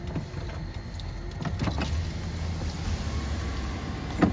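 Car engine running, heard from inside the cabin, with a few sharp clicks as the side mirror is folded in: two close together about one and a half seconds in, and one louder near the end.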